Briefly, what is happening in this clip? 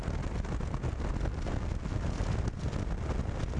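Steady wind rush on the microphone of a moving motorcycle, with its engine running underneath. The rush is loud and even, heaviest in the low end.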